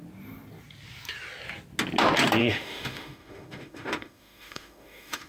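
The metal door of a Volkswagen Kombi being handled: a loud cluster of clunks and rattles about two seconds in, then a few lighter knocks.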